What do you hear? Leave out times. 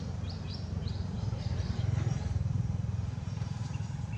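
Outdoor ambience.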